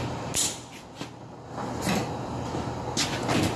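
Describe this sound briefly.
Pneumatic drill drilling out rivet heads on an aluminium canoe.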